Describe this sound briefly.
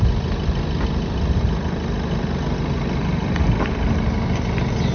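A vehicle engine idling steadily, with a couple of brief faint clicks.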